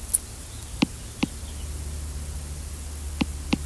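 Four faint, sharp clicks of a stylus tapping on a tablet screen while writing, in two pairs about two seconds apart, over a low steady hum.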